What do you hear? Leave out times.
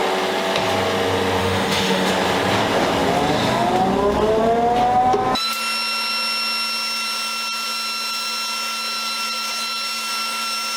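JET 18-36 drum sander with its dust extraction running.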